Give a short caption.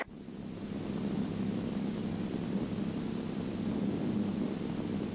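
Steady, even drone of a Cirrus SR22 G3's six-cylinder Continental engine, propeller and airflow heard inside the cockpit in flight.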